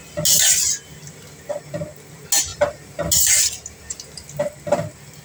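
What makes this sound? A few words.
spoon stirring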